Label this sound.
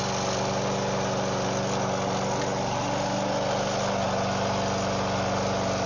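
lawnmower engine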